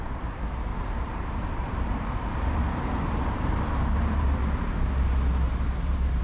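Street traffic noise with a low rumble that swells in the second half and eases off near the end, as a motor vehicle passes close by.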